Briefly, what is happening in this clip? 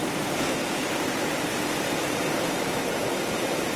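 Double twist bunching machine and its wire stranding line running: a steady, loud rushing whir with faint steady hums underneath.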